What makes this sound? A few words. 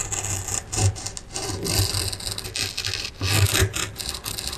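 knife cutting bristles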